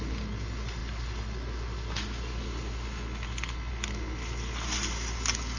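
A steady low mechanical hum, like a motor or engine running nearby. A few faint short clicks or scrapes come through over it.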